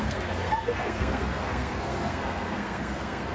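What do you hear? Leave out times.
Street ambience: a steady low rumble of road traffic with people's voices talking over it.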